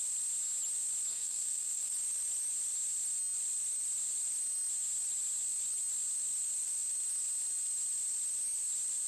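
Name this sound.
hiss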